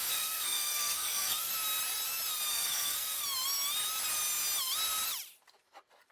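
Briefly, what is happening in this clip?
DeWalt oscillating multi-tool cutting through pallet-block wood: a steady high-pitched buzz with whining overtones.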